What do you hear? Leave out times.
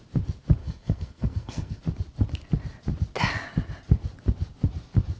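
Fingertips rubbing and patting up and down over a T-shirt on the upper chest and stomach.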